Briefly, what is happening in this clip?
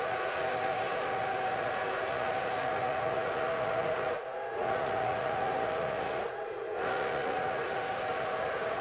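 Chime steam whistles on steam locomotives 3254 and 2317, blown in long held blasts. Several tones sound together as a chord.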